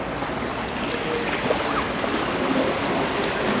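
Steady hiss of seaside ambience: small waves washing along a rocky shoreline.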